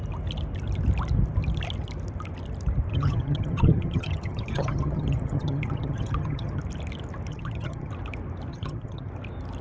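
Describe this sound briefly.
Swimming-pool water lapping and trickling against itself, with many small splashy ticks over a steady low rumble.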